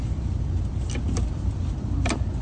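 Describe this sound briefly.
Clicks and clunks of an Amtrak coach seat's leg-rest and recliner mechanism being worked by hand.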